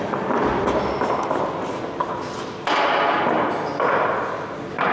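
Hyoshigi, Japanese wooden clappers, struck three times about a second apart from about halfway through. Each sharp crack rings on in a large reverberant hall.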